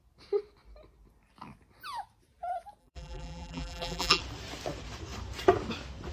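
A small Chihuahua-type dog makes a few short, quiet vocal sounds, one sliding down in pitch. Then steady room hiss with a few sharp knocks and scuffles as a large dog jumps on a person on the floor.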